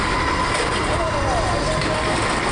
Tsukiji Market, Chome Tsukiji, Chūō-ku, Tōkyō-to, Japan - Early in the morning at the Tsukiji Fish Market
The Tsukiji Fish Market is the stuff of legends; it's where all the fresh fish is purchased early in the morning to become sashimi and sushi later on the same day all over Tokyo. The size of the market and diversity of fish produce is incredible, and there is an amazing sense of many buyers and sellers quietly and efficiently setting about the day's trade. There are lethal little motorised trolleys that zip up and down the slender aisles between the vendors, piled high with boxes of fish. Great band-saws deal with the enormous deep-frozen tuna that come in, and there are squeaky polystyrene boxes everywhere full of recently caught seafood.